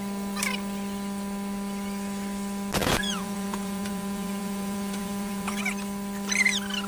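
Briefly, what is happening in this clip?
Steady electrical mains hum.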